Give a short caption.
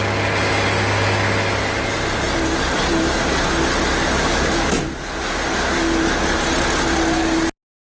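Massey Ferguson 1130 tractor's diesel engine running steadily.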